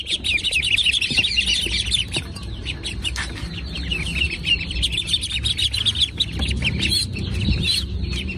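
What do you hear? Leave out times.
A group of ducklings peeping continuously, with many rapid high cheeps overlapping, over a steady low rumble.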